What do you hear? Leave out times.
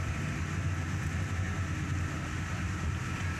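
Car driving along a road: a steady low rumble of engine and tyres, with a faint steady high whine above it.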